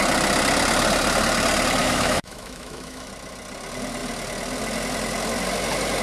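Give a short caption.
Engine of a Hino light truck loaded with cassava, running steadily at low speed as the truck crawls through mud and ruts.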